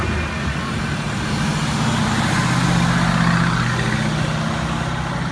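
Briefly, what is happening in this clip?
Car engine running with a deep, steady exhaust note as cars creep past in slow traffic.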